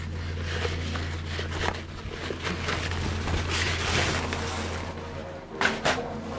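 Rustling and scuffing handling noise close to the microphone, with two sharp clicks in quick succession about five and a half seconds in, over a steady low hum.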